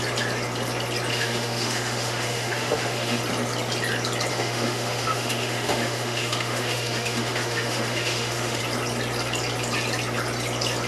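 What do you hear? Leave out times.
Reef aquarium's water circulation running: a steady trickling and dripping of water, over a steady low hum.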